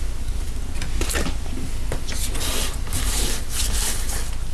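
Pokémon trading cards being handled and slid one past another in the hands: a series of short, irregular rustles.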